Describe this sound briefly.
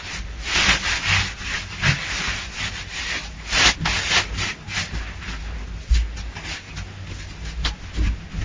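Hands rubbing and smoothing a clay-plastered surface: a few brief scraping swishes.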